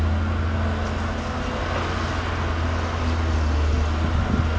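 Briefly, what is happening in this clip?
Diesel engine of a Caterpillar 320GC excavator running steadily under load as it digs and loads a dump truck: a constant low engine drone, with a few faint knocks from the working machine.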